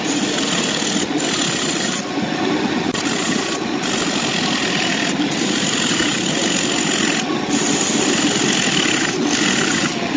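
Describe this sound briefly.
Segmented wood blank spinning on a wood lathe while a tool shapes it: a steady noisy scraping of the tool on the wood, broken now and then by brief dips.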